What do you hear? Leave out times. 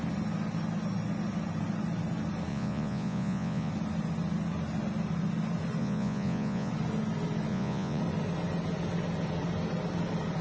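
Peanut shelling machine running steadily while it hulls peanuts: a constant motor drone with an even, gritty noise of the pods passing through.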